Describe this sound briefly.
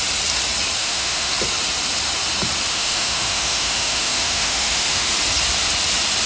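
Butter sizzling on the hot steel top of a Pit Boss flat-top griddle, a steady hiss.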